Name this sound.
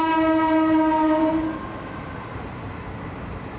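horn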